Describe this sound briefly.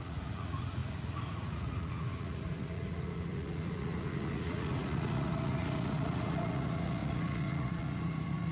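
Steady outdoor background noise: a constant high-pitched drone over a low, motor-like rumble.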